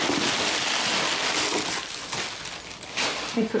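Plastic packing wrap crinkling and rustling as hands pull it out of a cardboard box, for about two seconds, then dying down. A woman's voice starts near the end.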